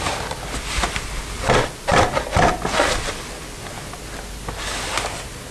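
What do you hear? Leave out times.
Cardboard retail box with a clear plastic window being handled in leather-gloved hands: soft rustling broken by sharp taps and knocks.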